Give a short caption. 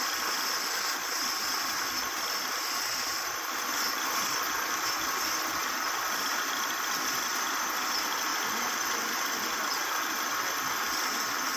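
Wood lathe running steadily with a rattling hum, as a stick of coloured lac is held against the spinning wooden bed leg.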